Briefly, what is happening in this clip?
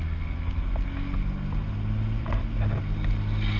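Straight-piped Cummins inline-six turbo diesel in a Dodge Ram 2500, its muffler deleted, pulling away from a stop and accelerating.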